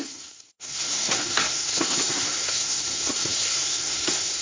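Sliced onions sizzling in hot oil in a non-stick kadhai while being stirred with a spatula, with a few light scrapes and taps of the spatula against the pan. The sound cuts out completely for a moment just under a second in, then the steady sizzle resumes.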